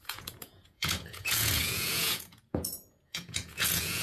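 Metal tools and turbocharger parts being handled on a steel workbench: scattered metallic clicks and clatter, with a louder scraping rustle about one and a half seconds in.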